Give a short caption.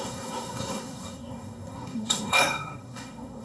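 Kitchen dishes and utensils being handled.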